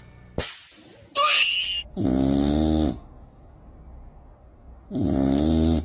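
Domestic cat snoring in its sleep: two long, loud snores about three seconds apart, each a buzzing tone with a breathy hiss. Before them, about a second in, comes a short, sharp high-pitched sound.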